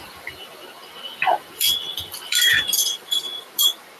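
Metal fly-tying tools, a bobbin holder and hackle pliers, clinking together: four or five light, sharp clinks with a brief metallic ring, starting about two seconds in.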